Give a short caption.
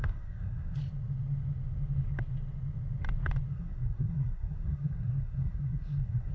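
Car driving, heard from inside the cabin: a steady low rumble of engine and road noise, with occasional faint clicks and knocks at irregular times.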